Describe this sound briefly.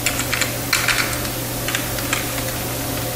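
Computer keyboard being typed on: a handful of faint, irregularly spaced keystrokes over a low steady hum.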